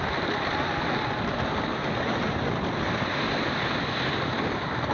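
Wooden roller coaster in motion heard from a rider's seat: a loud, steady rush of wind over the microphone mixed with the train rumbling along the wooden track on a drop.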